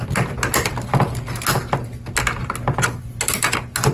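A wrench clicking and clinking against a nut and the metal flat-bar linkage as a bolt is tightened: irregular sharp metallic clicks, with a quick run of them about three and a half seconds in.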